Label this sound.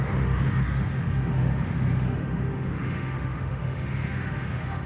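aircraft engine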